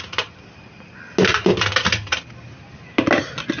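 Sharp metallic clinks and knocks of a tin can and a trowel against a steel mortar pan: a few near the start, a quick cluster around the middle and one more near the end.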